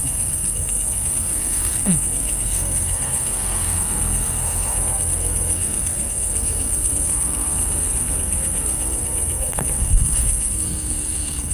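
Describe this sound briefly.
Crickets and other night insects trilling steadily.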